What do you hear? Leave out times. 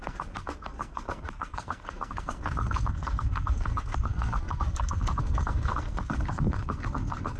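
A mare's hooves striking a paved road in a fast, even gait, making a rapid, continuous clip-clop with no pauses.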